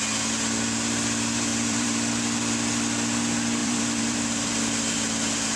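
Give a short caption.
Motorboat engine running steadily at towing speed.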